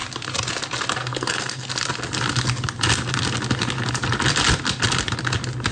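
A crinkly sachet of bun mix being shaken and squeezed as its dry mix is tipped out into a bowl: a dense, rapid crinkling and crackling that cuts off suddenly near the end.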